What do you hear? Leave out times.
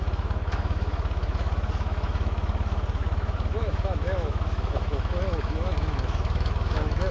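Small tractor's engine running steadily as it drives, a constant low rumble, with voices faintly talking over it at times.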